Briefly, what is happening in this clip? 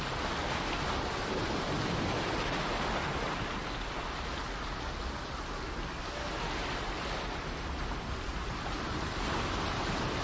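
Surf breaking and washing up a sandy beach, with wind rumbling on the microphone.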